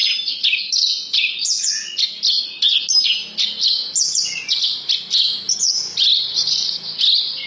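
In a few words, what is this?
bush lark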